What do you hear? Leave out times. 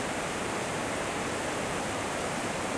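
Steady rushing of a fast, swollen river in flood.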